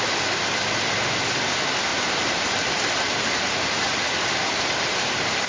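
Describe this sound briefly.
Heavy, steady downpour: an even hiss of rain splashing on wet paving.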